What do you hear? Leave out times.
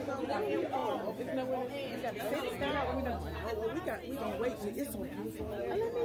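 Several women's voices talking over one another: overlapping chatter in a large room. A low hum comes and goes underneath.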